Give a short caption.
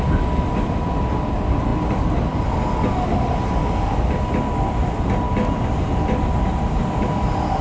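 Running noise inside a motor car of an Odakyu 3000-series electric train (Mitsubishi IGBT-VVVF inverter, six-pole induction motors) at line speed: wheels rolling on rail with scattered rail-joint clicks.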